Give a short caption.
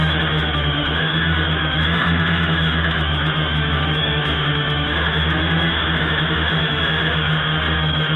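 Tricopter's electric motors and propellers whining steadily, heard very close from a camera on the craft itself, the pitch wavering slightly as the throttle changes.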